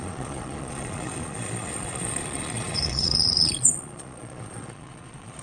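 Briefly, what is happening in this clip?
Benchtop drill press running steadily as its bit bores holes through a wooden board.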